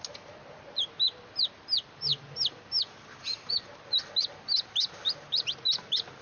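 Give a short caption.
Newly hatched chicken chicks peeping.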